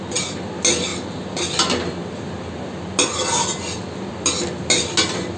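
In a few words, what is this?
spatula and pan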